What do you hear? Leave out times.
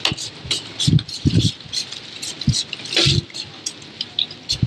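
Hand trigger spray bottle misting anti-corrosion fluid onto a motorcycle.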